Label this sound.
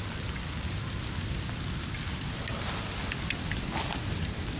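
hailstones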